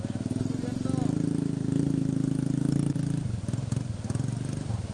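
Motorcycle engine running close by with a fast, even beat, growing louder in the middle and easing off again; faint voices of people talk behind it.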